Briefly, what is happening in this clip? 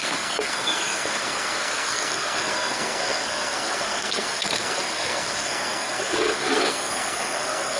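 Steady high insect chirring.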